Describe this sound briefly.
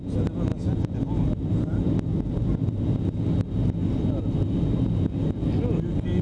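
Steady loud drone of an airliner's engines and airflow heard inside the passenger cabin on descent, deep and even, with a faint steady high tone above it.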